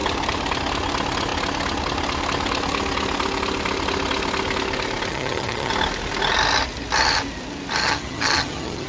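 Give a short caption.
Iveco 8280.42 V8 diesel engine idling steadily.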